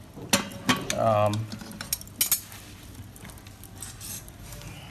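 A few sharp clinks and knocks of a lidded cooking pot and metalware being set down and handled beside a stainless-steel charcoal fire ring, with a brief voice among them in the first two seconds.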